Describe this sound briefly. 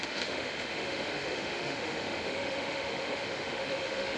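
Buell 1125R's V-twin engine running at a steady cruise, under a dense rush of wind and road noise as the motorcycle rides along.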